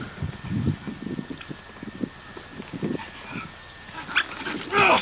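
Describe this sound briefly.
Wrestlers grappling on a tarp-covered wooden platform.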